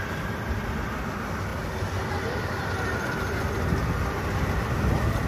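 Maxxi Bimo rice combine harvester running steadily while cutting and threshing rice: a continuous engine and machinery drone that grows a little louder about two-thirds of the way through.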